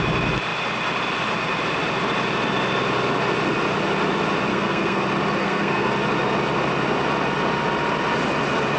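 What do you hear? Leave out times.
Inside a KiHa 200 series diesel railcar running at speed: a steady drone of the engine and running gear over the rails, with some steady whining tones.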